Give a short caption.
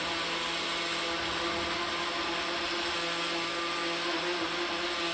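Countertop blender running steadily, blending a pale drink in its jar, with a constant motor whine.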